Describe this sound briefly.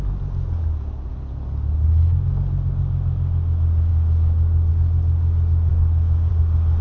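Nissan 350Z's 3.5-litre V6 engine running as the car drives slowly along a rough road, a low hum that steps down and back up in pitch a few times with the throttle.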